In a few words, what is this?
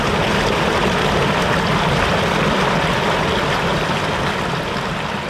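rushing water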